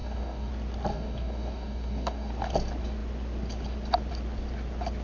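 Small scattered clicks and taps, about six of them, as fingers work a stripped copper wire under the terminal screw of a plastic replacement plug, the sharpest about four seconds in. A steady low hum runs underneath.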